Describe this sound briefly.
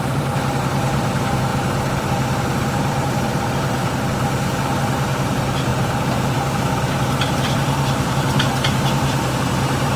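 Flatbed tow truck's engine idling steadily while the car is let down the tilted bed.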